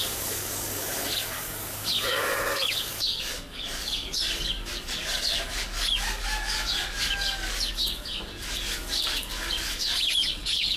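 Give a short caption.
Small birds chirping over and over, with a few livestock bleats.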